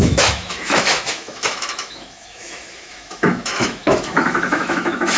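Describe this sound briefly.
Metal bench hand plane pushed along the edge of a timber board in long shaving strokes, jointing the edge straight for gluing boards together; the last strokes are the longest and loudest. A few knocks come first.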